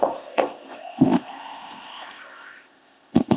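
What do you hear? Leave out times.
Irregular handling noise: rustling, light clicks and knocks.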